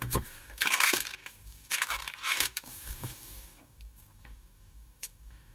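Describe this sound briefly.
Handling noises from an Alesis Midiverb effects unit being handled and opened: scattered clicks, knocks and scraping of the casing.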